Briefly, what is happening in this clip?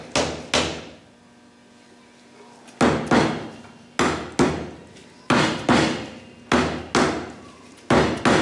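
Dead blow hammer striking a Dana 60 front axle spindle again and again, in quick runs of several blows with short pauses between. The spindle is stuck and is being knocked loose.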